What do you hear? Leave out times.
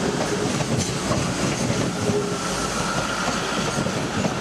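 Class 314 electric multiple unit running slowly through the station throat, its wheels clattering over the rail joints and pointwork.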